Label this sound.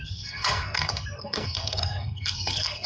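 clicks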